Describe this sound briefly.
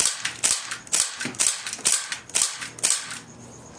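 Daytona Gun FAL airsoft rifle firing.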